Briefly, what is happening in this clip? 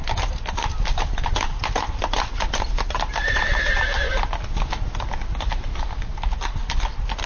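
Hooves of two horses clip-clopping rapidly on a road as they pull a carriage at speed, over a steady low rumble.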